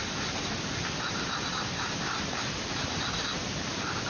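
Pencil scratching faintly on paper in a series of short, quick strokes.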